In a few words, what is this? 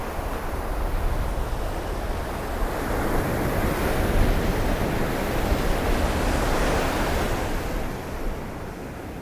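ocean waves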